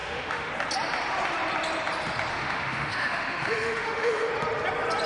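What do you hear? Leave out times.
A basketball being dribbled and bounced on a hardwood court during live play, irregular knocks throughout. Players and coaches call out over it, and the sound echoes in a large hall.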